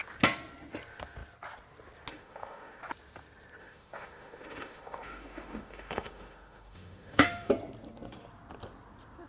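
BMX bike knocking and rattling on the concrete of a skatepark: a sharp knock about half a second in, light taps and rattles through the middle, and two loud clacks close together near the end.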